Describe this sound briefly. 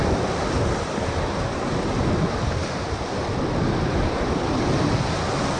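Class IV whitewater rapids rushing, loud and steady, heard up close from a packraft running them.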